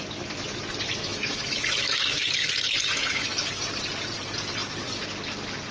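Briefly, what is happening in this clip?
Washing machines running mid-wash: soapy water sloshing and churning in a front-loader's drum and in an impeller (turbine) top-loader, over a steady motor hum.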